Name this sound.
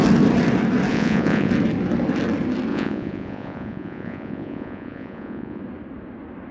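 jet engine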